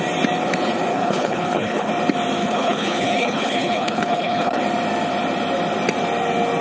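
JCB tracked excavator's diesel engine running steadily under work, with a steady whine through it and a few faint clicks as the arm and bucket move.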